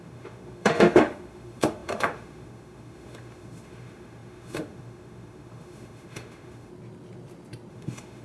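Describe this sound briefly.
A knife and hands working a raw chicken on a plastic cutting board.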